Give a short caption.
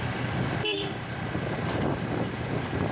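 Motorcycle engine running steadily while riding.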